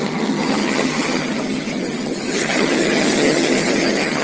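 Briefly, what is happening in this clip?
Rough sea surf breaking on the beach and washing up the shore in foam.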